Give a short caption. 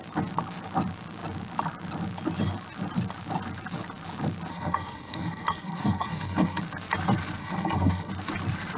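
Water rushing and slapping along the hull of a Hobie Outback kayak under way in choppy, windy sea, with wind buffeting the microphone.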